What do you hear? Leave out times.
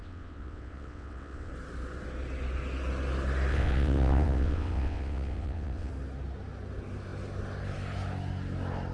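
Motor vehicles passing on a street.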